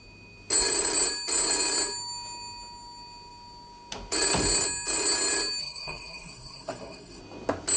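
A cream rotary-dial telephone's bell ringing in the British double-ring pattern: two short rings, a pause, then two more. The pairs come about every three and a half seconds, three times, with the last pair starting near the end. There are a couple of brief knocks between the rings.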